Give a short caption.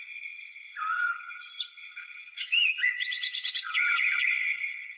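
Birds calling: short whistled notes, some sliding up or down in pitch.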